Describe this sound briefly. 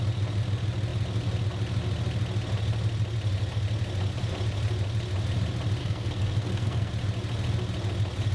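Chevrolet inline-six with twin carburetors running at a steady idle just after starting.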